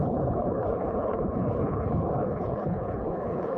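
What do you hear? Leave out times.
Skateboard wheels rolling over a concrete skate park surface: a steady, loud rumble, with a couple of sharp clicks along the way.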